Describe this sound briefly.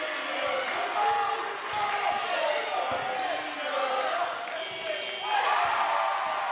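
Live basketball game sound in a large gym: a basketball bouncing on the hardwood court amid indistinct voices of players and crowd, all echoing.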